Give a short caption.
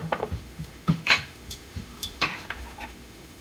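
Irregular light clicks and taps of spice containers being handled and shaken over a pot of boiling seasoned water, with the water bubbling underneath.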